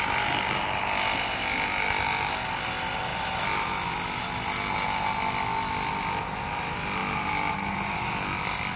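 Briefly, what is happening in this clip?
Rattle Stick cordless vibrator on a walking groover's pole, buzzing steadily as the groover is pushed through wet concrete to cut a control joint.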